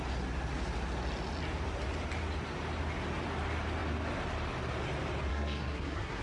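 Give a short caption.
A steady low rumble, with a few faint clinks of a metal ladle against a stainless steel pot as leafy greens are stirred.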